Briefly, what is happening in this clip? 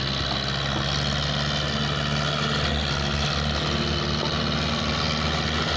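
Diesel engines of Belarus tractors running hard under heavy load, hauling a log-laden trailer through sand.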